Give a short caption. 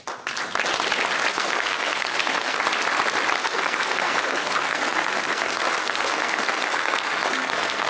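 Audience applauding.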